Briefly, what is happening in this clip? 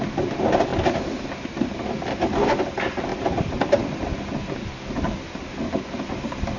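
Clear plastic blister trays, tissue paper and bubble wrap being handled and pulled apart, giving irregular crinkling, rustling and clicking in clusters.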